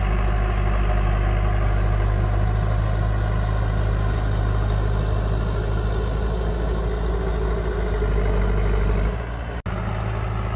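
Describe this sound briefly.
Heavy diesel engine of earthmoving machinery running steadily.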